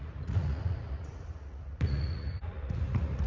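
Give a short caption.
A basketball bouncing on a hardwood gym floor, a few separate thuds over a steady low rumble.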